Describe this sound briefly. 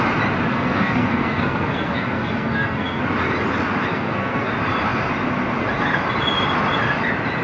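Freight train of empty intermodal well cars and gondolas rolling past: steady rumble and rattle of steel wheels on rail.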